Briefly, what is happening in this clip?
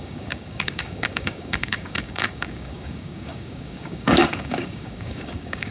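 Plastic caps being pulled off the nozzles of Ambi Pur 3volution refill bottles.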